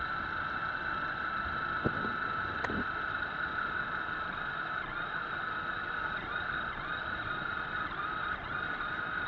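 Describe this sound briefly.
Nikko VaporizR RC amphibious car's electric motors running as it drives through water: a steady high whine that wavers briefly a couple of times.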